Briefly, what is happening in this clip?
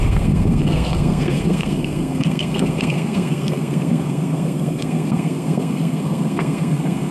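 Fishing boat's engine running at idle with a steady low hum.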